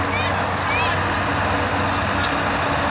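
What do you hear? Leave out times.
Outdoor soccer-game sound: scattered shouts and calls from players and sideline spectators over a steady background hiss and hum.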